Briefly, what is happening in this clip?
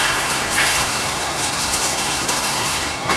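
Chain link fence making machine running, weaving wire into mesh: loud metallic clattering and rattling with irregular knocks and a few brief high-pitched squeals.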